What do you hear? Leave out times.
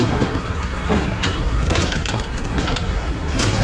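Escalator running with a steady low rumble, with a few short clatters from a loaded shopping cart riding the cart escalator beside it.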